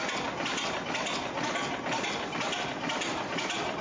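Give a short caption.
Vintage patent model of a Snow-style tandem double-acting gas engine running.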